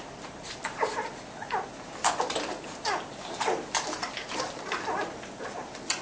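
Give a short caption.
Newborn Rhodesian Ridgeback puppies squeaking and whimpering: a stream of short high cries, each falling in pitch, one after another.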